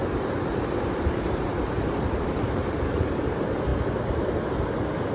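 Seti River water rushing steadily, an even noise without breaks.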